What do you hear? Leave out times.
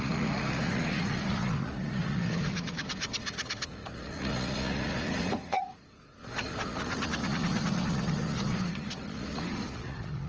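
Wood-Mizer LT15 Go sawmill's engine running steadily.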